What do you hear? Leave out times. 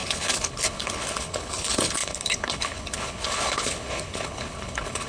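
Open spruce-wood fire crackling with scattered sharp pops and ticks, with light knocks of wood as a split log is laid on the fire.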